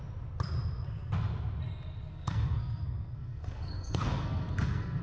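A volleyball being hit again and again in a rally on an indoor court: about five sharp slaps a second or so apart, each ringing on in the large hall. Short high squeaks and a steady low hum run beneath.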